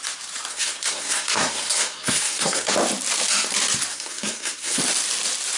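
Packaging being handled: a polystyrene foam tray lifted and shifted in its cardboard box, giving irregular bursts of crinkling and scraping.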